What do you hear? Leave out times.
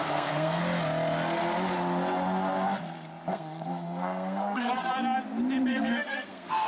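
Hillclimb rally cars at full throttle, engines revving high and falling away repeatedly at gear changes and lifts, with tyres skidding on loose gravel. More than one car passes in turn.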